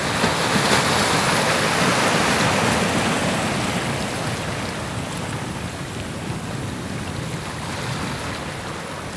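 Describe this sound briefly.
Sea surf washing against a rocky shore.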